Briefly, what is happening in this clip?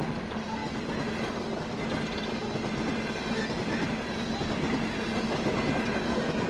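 Empty coal hopper cars of a CSX freight train rolling past, wheels clacking over the rail joints over a steady hum.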